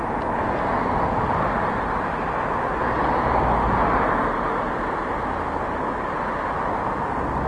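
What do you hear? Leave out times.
Approaching KiwiRail DC-class diesel-electric locomotive heard from a distance: a low engine drone under a steady wash of outdoor noise that swells and eases.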